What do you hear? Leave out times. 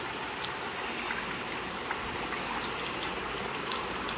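A thin jet of water running steadily out of a hole in a plastic bottle and splashing into a container below, with a few faint ticks.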